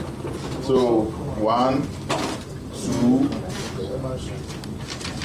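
A few short wordless vocal sounds from people in the room, with pitch rising and falling, over a steady low background hum.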